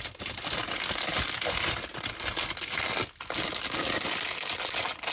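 Plastic packaging crinkling and rustling in irregular handling: small packets of diamond-painting drills being put back into a bag.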